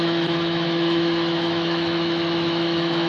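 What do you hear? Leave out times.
PF16 combination woodworking machine running in its planer-thicknesser mode: a steady motor and cutterhead hum.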